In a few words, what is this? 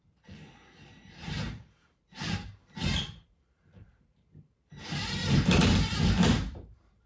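cordless drill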